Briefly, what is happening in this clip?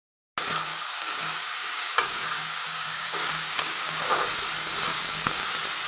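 Potato and cauliflower pieces sizzling as they fry in oil in a pan, with a metal spatula scraping and knocking against the pan now and then as they are stirred.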